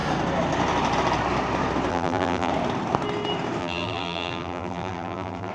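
Steady background noise, a rushing haze that is loudest over the first couple of seconds and then eases off, with a few short high beeps near the middle.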